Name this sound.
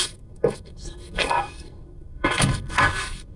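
baking tray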